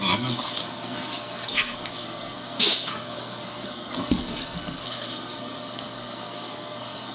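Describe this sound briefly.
Two pets play-fighting.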